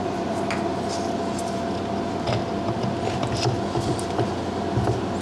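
Scattered light clicks and knocks of a small two-stroke chainsaw carburetor and its linkage being worked off the mounting studs by hand, over a steady faint hum.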